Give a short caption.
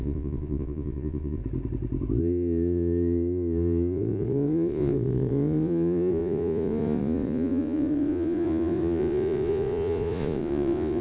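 Sport motorcycle engine heard from the rider's helmet camera, with wind rush: it runs steadily.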